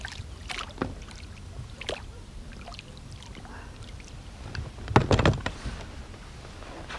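Water splashing and sloshing in short bursts, with a louder burst of splashing about five seconds in.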